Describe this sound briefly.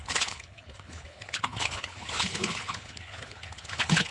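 Irregular splashes and sloshing in shallow muddy water as black catfish are grabbed by hand.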